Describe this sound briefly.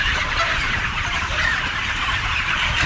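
A large flock of broiler chickens, about five weeks old, clucking and chattering together in a broiler house: a dense, steady mass of overlapping calls.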